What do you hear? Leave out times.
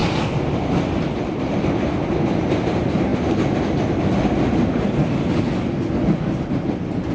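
PATH rapid-transit train running at speed, heard from inside the car: a steady rumble of wheels on the rails and traction motors.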